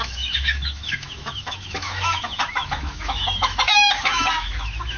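A flock of young chickens clucking while pecking grain off a stone slab, with short sharp clicks throughout and a loud, short call about four seconds in.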